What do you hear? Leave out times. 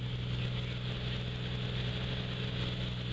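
Bellanca Super Viking's single piston engine and propeller droning steadily in flight after takeoff, heard inside the cabin.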